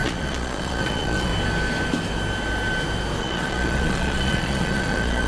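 Steady machine drone: a low rumble with a hum that swells and fades, and a thin, steady high-pitched whine over it.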